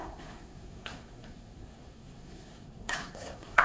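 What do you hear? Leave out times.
Handling noises of a plastic mixer-grinder motor base being turned over in the hands.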